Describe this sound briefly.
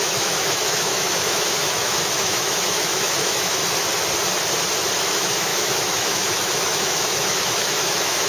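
Whitewater rapid on the Snake River: a loud, steady rush of churning water that does not change.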